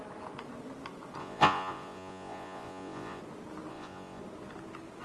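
Light clicks and taps of hands handling jumper wires and a battery connector on a plywood robot chassis, with one sharp click about one and a half seconds in.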